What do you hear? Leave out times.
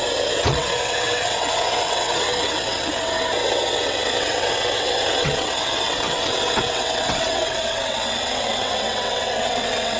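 Vacuum cleaner running steadily at a loud level, used to suck flies out of a camper, with a few faint knocks.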